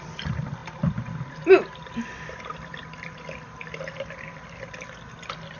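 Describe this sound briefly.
Toilet tank refilling after a flush: water running and trickling with a steady low hum.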